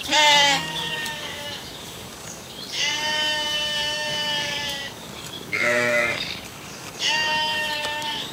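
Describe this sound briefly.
Sheep bleating, about nine separate calls, mostly short.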